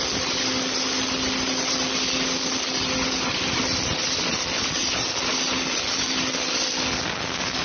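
Pressure washer spraying a concrete patio, its jet a steady hiss over a constant hum from the machine, blasting off the dirt embedded in the concrete.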